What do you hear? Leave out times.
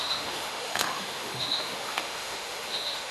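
Shallow rocky brook running and trickling over stones in a steady rush.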